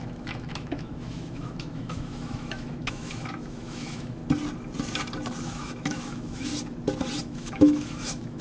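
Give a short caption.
Ingredients being tipped and shaken out of containers onto minced meat in a large stainless steel mixing bowl: chopped onion, a moist paste.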